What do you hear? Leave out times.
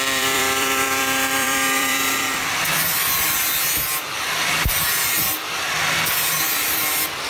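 Angle grinder cutting through 2 mm iron sheet: a steady whine whose pitch sags slightly as the disc bites.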